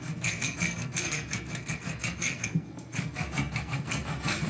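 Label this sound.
saw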